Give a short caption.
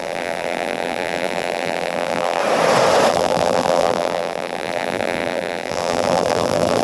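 Small ocean waves breaking and washing up over a sandy beach.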